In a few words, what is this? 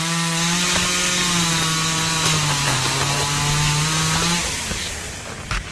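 chainsaw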